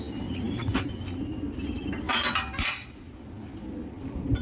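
Clinks and clanks of metal on metal from an iron gate and its sliding bolt latch being handled. There are a couple of light clicks about a second in, then a louder cluster of clanks about two and a half seconds in.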